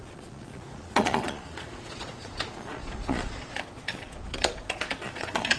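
Scattered light clicks and taps of hands and tools on metal while an accessory drive belt is worked onto the engine's pulleys. The sharpest clicks come near the start, near the middle and toward the end.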